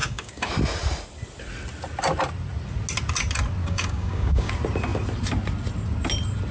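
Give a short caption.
Metal tools clicking and clinking against engine parts as a 14 mm wrench works the belt tensioner and the serpentine belt is fitted onto its pulleys, with scattered sharp clicks and a few dull knocks.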